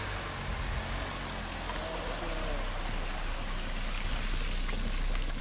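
Water pouring and dripping off a boat trailer as an SUV pulls it up the launch ramp out of the water, over the SUV's low engine rumble. The rumble builds to its loudest about four and a half seconds in.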